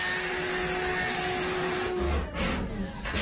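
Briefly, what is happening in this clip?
5-axis CNC milling machine cutting eyewear frame stock: a steady hiss of cutting.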